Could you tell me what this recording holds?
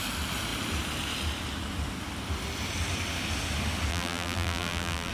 Sound effects > Vehicles
A car passing by from distance on Lindforsinkatu 2 road, Hervanta aera. Recorded in November's afternoon with iphone 15 pro max. Road is wet.
rain, tampere, vehicle